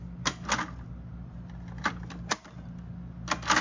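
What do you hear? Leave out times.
Irregular sharp clicks and knocks, about six in all, some in close pairs, over a steady low electrical hum.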